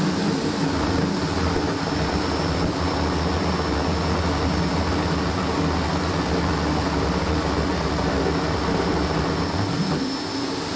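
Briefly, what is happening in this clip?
Homemade propane-fired jet engine with an electric-motor-driven 3D-printed centrifugal compressor running at full speed: a steady high-pitched compressor whine over a combustion rumble.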